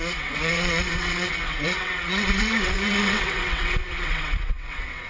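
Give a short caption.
Dirt bike engine revving up and down again and again as the rider accelerates, shifts and backs off, with a steady rush of wind noise beneath.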